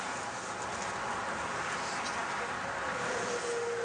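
Steady road traffic noise with voices in the background; a steady tone comes in near the end, sliding up slightly and then holding.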